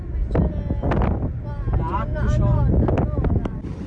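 Steady low road rumble inside a moving car's cabin, with voices heard over it partway through.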